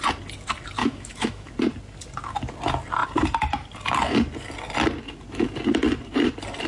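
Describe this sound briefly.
Hard crushed ice being bitten and chewed close to the microphone.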